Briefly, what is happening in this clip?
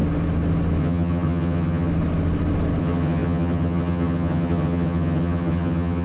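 Cummins ISC diesel engine of a 2002 Blue Bird CS transit bus running at highway speed, heard from inside the cabin as a steady low drone with road noise.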